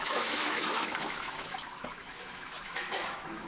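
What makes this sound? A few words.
pouring water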